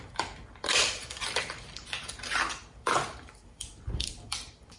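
A small cardboard product box being opened by hand: the cardboard scrapes and rustles, with a few sharp snaps, the loudest about a second in and again about three seconds in.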